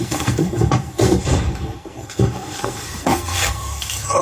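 Knocks and clicks of plugs and cables being handled and connected behind a workbench: three sharp knocks about a second apart, then a brief scraping rustle near the end.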